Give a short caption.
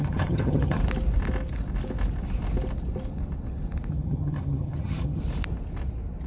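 Road noise inside a van driving over a bumpy sand road: a steady low rumble with frequent small knocks and rattles, louder at moments.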